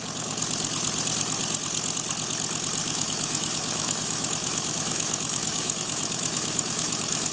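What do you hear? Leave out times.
A B-25 Mitchell bomber's Wright R-2600 radial engines running steadily at ground idle.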